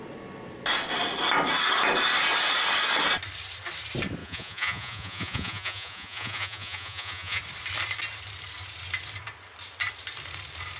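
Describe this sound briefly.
Pumice grill-cleaning brick scrubbed across a hot steel flat-top griddle, the cleaning liquid sizzling under it in a steady hiss.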